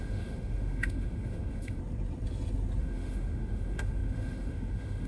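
Steady low rumble inside a car's cabin, with a few short clicks of eating, including a bite into a tater tot about three and a half seconds in.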